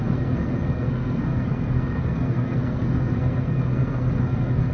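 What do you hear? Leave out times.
Engine idling steadily, a low even hum that does not change.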